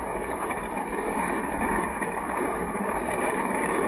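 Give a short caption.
Steady rolling rumble and rattle of a large-scale model train car's wheels running over the track, heard from inside the car's wooden body.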